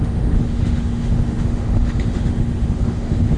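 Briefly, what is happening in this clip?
Wind buffeting the microphone over the steady hum of a fishing boat's engine, with a few faint clicks.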